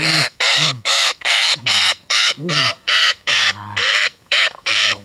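Green parrot squawking harshly over and over, about two or three calls a second, as it is caught and held by hand: distress calls of a trapped bird.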